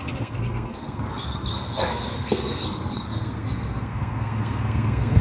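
A songbird singing a phrase of about eight quick, high, downward-sweeping notes, over a low steady background rumble.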